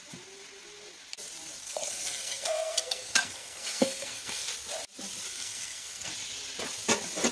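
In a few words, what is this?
frying food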